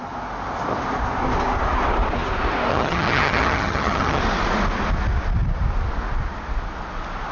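Solaris Urbino 18 articulated city bus driving past close by: its engine and tyre noise grows as it approaches, is loudest about three and a half seconds in as it passes, then eases slightly as it pulls away. Wind buffets the unshielded microphone with a low rumble throughout.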